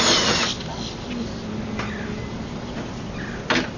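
A handheld power tool, such as a cordless drill or driver, run in a short burst while working on the car's front end, its motor whine falling as it winds down. After that come only light clicks and a brief knock near the end.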